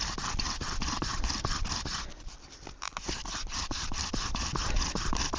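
Bow drill in use: the bow sawing back and forth in quick, even strokes as its cord spins a wooden spindle grinding on the fireboard. The top of the spindle turns in a dry coconut-husk socket with no coconut meat as lubricant. The rubbing eases briefly about halfway through.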